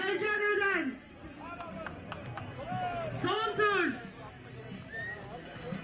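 A man calls out twice in long drawn-out shouts, each rising and then falling in pitch. Between the shouts come a few hoofbeats of rahvan horses on a dirt racetrack.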